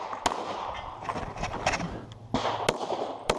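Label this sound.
handgun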